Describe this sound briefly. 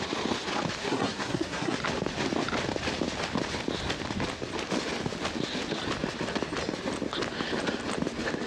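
Footsteps of a person moving quickly through deep snow, a steady run of crunching steps, with one louder thump late on.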